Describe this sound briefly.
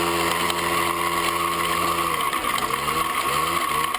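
Small motorbike engine running under way on a dirt track, its note repeatedly dropping as the throttle eases off and rising again as it revs back up, with wind hiss on the microphone.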